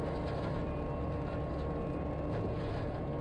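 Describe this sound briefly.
Skid steer engine and hydraulic Virnig disc mulcher running steadily: a constant whine over a loud, even engine drone.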